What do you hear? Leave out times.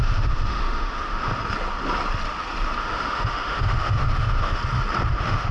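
Sea surf surging and washing over rocky shore steps, an even rushing hiss.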